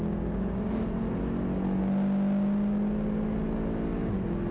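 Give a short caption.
Car engine heard from inside the cabin, pulling hard under acceleration.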